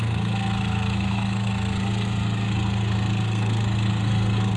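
Heavy diesel engine idling steadily with a deep, even hum.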